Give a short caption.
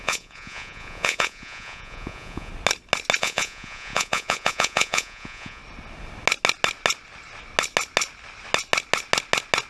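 AR-15 rifle in .223 fired semi-automatically in a mag dump. A few spaced single shots come first.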